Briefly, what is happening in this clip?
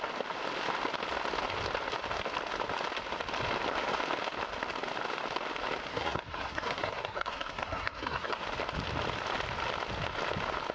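Steady, dense crackling and popping of a large brush fire burning through dry grass, bamboo and cedar trees.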